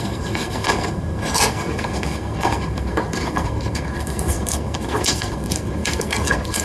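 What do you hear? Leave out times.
A small cardboard box being handled and opened by hand: scattered light taps, scrapes and rustles of thin card.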